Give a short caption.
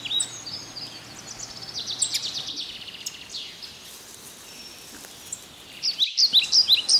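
Songbirds singing.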